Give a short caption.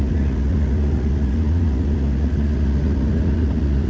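Light airplane's engine and propeller running steadily in flight, heard from inside the cabin as a constant, unchanging low drone.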